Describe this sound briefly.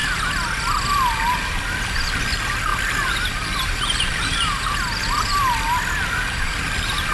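Sampled rainforest ambience playing from a tracker module: repeated swooping, bird-like whistled calls over a steady hiss and low rumble.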